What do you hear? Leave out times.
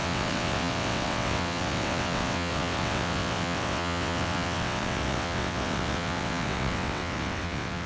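Water rushing over granite ledges in a small river cascade, a steady, unbroken noise.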